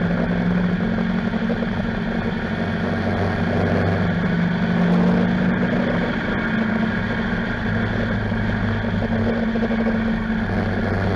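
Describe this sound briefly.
Motorcycle engine running at road speed, with steady wind and road noise.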